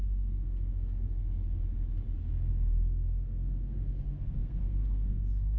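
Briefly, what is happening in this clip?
Engine and road noise heard inside the cabin of a MK5 Toyota Supra with the 3.0-litre turbocharged inline-six, driven at speed around a race track.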